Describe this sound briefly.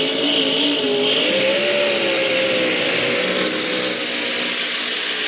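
Mini modified pulling tractor's twin-turbo racing engine at full throttle through a pull.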